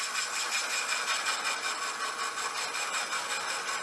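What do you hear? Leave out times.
A cutting tool scraping into a bowl blank spinning on a Grizzly wood lathe, a steady rasping cut over the lathe's running.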